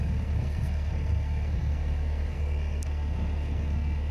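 An engine idling steadily with a low, even hum, with no change in speed.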